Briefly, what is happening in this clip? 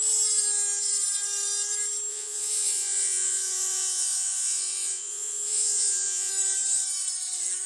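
Handheld rotary tool running at a steady high whine, its chainsaw-sharpening grinding stone grinding out the exhaust port of a two-stroke engine cylinder. The grinding sound on the metal comes and goes over the steady motor note, with a few short knocks.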